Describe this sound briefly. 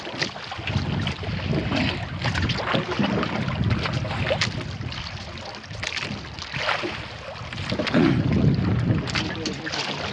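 Wind buffeting the microphone.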